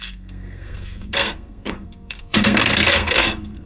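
Dice shaken and cast onto a hard surface: a few light clicks, then a loud clatter about two and a half seconds in that lasts about a second.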